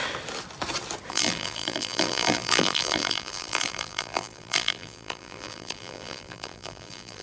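Card stock and ribbon being handled: scattered light clicks, taps and rustles of paper as ribbon is wrapped around a small card treat holder, with one sharp tap about one and a half seconds in. The handling grows quieter in the last couple of seconds.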